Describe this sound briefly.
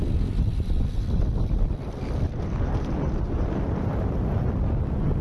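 Wind rushing and buffeting over the microphone of a camera carried on a moving road bicycle.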